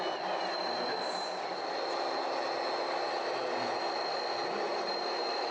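RC model excavator's hydraulic pump whining steadily over a constant mechanical rumble, with a lower hum joining about one and a half seconds in.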